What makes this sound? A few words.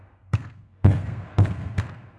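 fireworks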